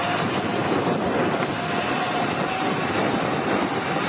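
Small engine and propeller of a homemade hovercraft running steadily: a dense rushing noise with a faint steady hum.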